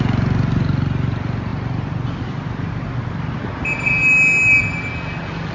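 Street traffic: a motorbike's engine hums close by at the start and fades, and a vehicle horn sounds one steady honk lasting about a second, a little past the middle.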